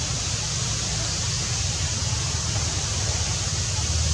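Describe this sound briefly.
Steady outdoor background noise: a low rumble under a constant high hiss, with no distinct events.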